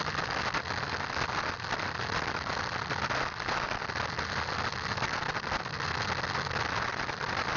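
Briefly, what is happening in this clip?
Wheels rolling over a wet wooden plank bridge, clicking rapidly and irregularly across the board joints.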